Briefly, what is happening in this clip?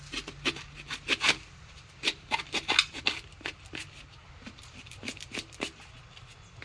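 A sickle blade knocking and prying at the hard woody shell of a calabash-tree (kamandal, beggar's bowl) fruit.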